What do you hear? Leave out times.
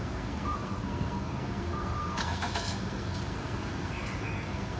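Steady street traffic hum as a small police patrol car pulls away slowly with no siren.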